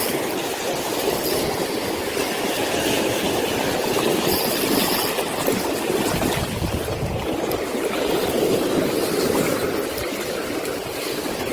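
Turbulent water rushing and churning steadily.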